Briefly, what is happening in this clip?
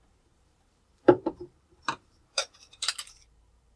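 Turban shells (sazae) clinking, clattering and scraping against each other and a hard surface as they are handled. The clatter comes in irregular clusters with short pauses.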